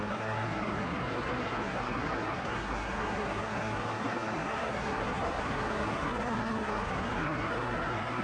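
Steady road traffic noise from a busy multi-lane city street: engines and tyres of passing cars and buses blending into one continuous rush with a low hum beneath.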